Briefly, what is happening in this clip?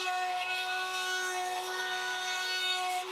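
Electric router with a plunge bit cutting into cedar, running with a steady high whine over the rasp of the cut.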